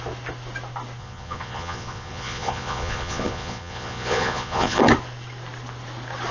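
Rustling and rubbing of a nylon waterproof jacket and a stuff sack being handled, with one sharp knock about five seconds in, over a steady low hum.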